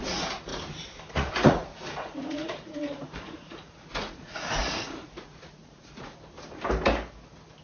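Clunks and knocks of upright vacuum cleaners being set down and handled: a few separate thumps, the loudest about one and a half seconds in and again about seven seconds in.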